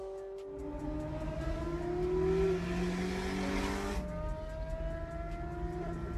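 Ferrari 360 Modena's flat-plane 3.6-litre V8 accelerating, climbing steadily in pitch, then dropping sharply about four seconds in as it shifts up and climbing again.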